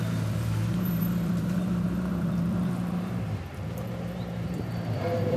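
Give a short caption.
Ferrari F40's twin-turbo V8 running at low revs as the car pulls away and moves slowly, with a steady low engine note.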